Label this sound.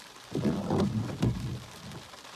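windshield wiper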